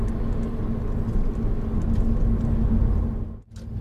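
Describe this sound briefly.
Inside the cabin of a Honda Odyssey RB3 minivan on the move: a steady low rumble of engine and road noise with a faint steady hum.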